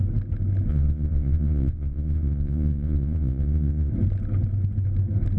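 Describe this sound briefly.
Steady low rumble of wind and road noise from a moving cross bike.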